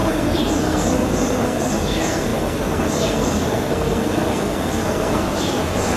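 Bird-like chirps: a string of short, high, downward-sweeping calls repeated every half second or so, over a steady hiss.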